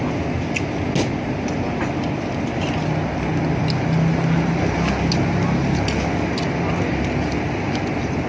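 Eating-place ambience: scattered clinks of spoons and chopsticks against bowls and dishes, one sharp clink about half a second in, over a low steady rumble that grows louder through the middle.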